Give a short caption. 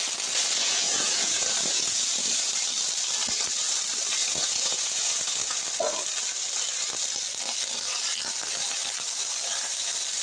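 Vegetables tipped into hot oil in a wok, sizzling at once and going on frying, slowly dying down, while a spatula stirs them with a few knocks and scrapes against the wok.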